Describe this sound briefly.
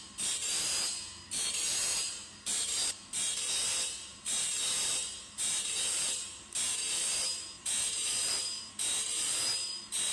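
Semi-automatic circular saw blade sharpener grinding the blade tooth by tooth.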